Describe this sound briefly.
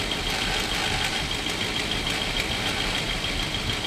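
A motorhome's carbureted gasoline engine idling steadily at operating temperature, heard up close through the open engine cover in the cab. It is left running so the rebuilt automatic transmission's fluid level can be checked on the dipstick. A faint steady high whine sits above the engine note.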